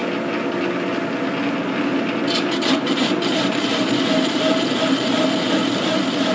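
Metal lathe running with a steel flange spinning in the chuck, a steady drone with a few held tones. From about two and a half seconds in, a turning tool begins a facing cut on the steel, adding a scraping hiss over the drone.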